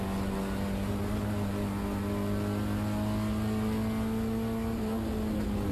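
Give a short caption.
Spec Miata's four-cylinder engine working hard on track, its pitch climbing steadily as the car accelerates.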